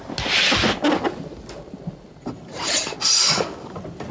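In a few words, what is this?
fish splashing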